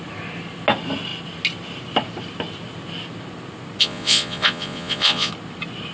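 Scattered light clicks, taps and knocks of small objects being handled on a table. The sharpest click comes about two-thirds of the way in, just after a brief soft hiss.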